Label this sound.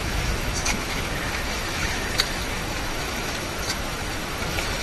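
kayak paddle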